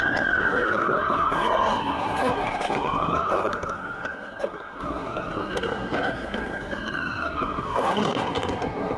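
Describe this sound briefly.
Emergency vehicle siren wailing, starting abruptly, its pitch sliding slowly down and back up in long sweeps. Scattered sharp clicks and knocks sound over it.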